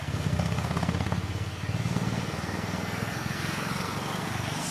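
Domestic cat purring close up: a low, rapid pulsing that swells and eases.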